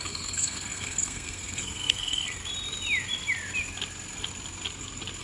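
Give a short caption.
Live-steam Regner Heisler garden-railway locomotive running.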